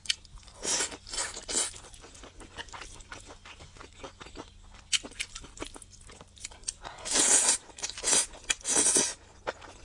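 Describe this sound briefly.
Close-miked mukbang eating of spicy instant noodles: several loud slurps of noodles, with wet chewing and crunching of the noodles and fried toppings in between.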